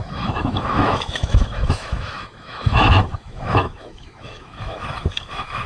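Irregular thumps, knocks and splashing as a small catfish is swung up out of the water and clamped with fish grips at a kayak's side; the loudest knocks come about one and a half seconds in and again about three seconds in.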